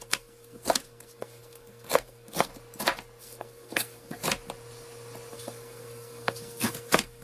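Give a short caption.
Kitchen knife chopping Korean winter radish into small cubes on a plastic cutting board.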